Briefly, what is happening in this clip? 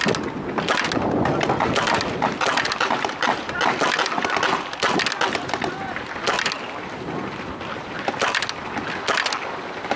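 Paintball markers firing: sharp, irregular pops, sometimes several in quick succession, spread through the whole stretch.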